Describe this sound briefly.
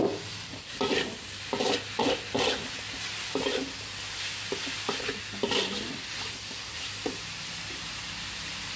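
Metal ladle stirring and scraping shredded fish with chillies around an aluminium wok.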